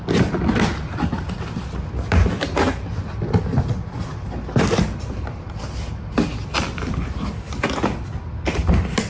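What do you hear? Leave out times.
Cardboard box being unpacked by hand: irregular clicks, scrapes and knocks as packing tape is picked and pulled off and the cardboard flaps are handled, with a few sharper knocks standing out.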